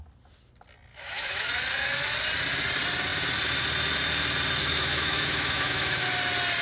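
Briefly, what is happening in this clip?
Electric drill enlarging pilot holes into two small bypass holes in a 160-degree Ford flathead thermostat.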